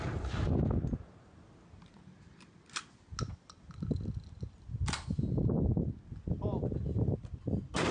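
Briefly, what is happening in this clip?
Shotgun shots at clay targets.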